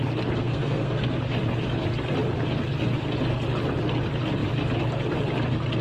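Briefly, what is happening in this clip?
Kenmore dishwasher running its wash on a cleaning cycle: a steady low hum from the pump motor under water splashing inside the tub.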